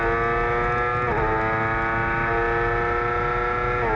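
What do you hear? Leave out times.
Yamaha R6 600 cc inline-four sport-bike engine under race load.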